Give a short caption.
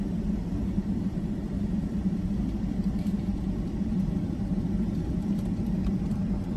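Cabin noise of a Boeing 757-200 taxiing: a steady low rumble with a constant hum.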